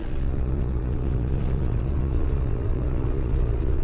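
Combine harvester running, heard from inside the cab: a steady low drone of engine and machinery while harvesting.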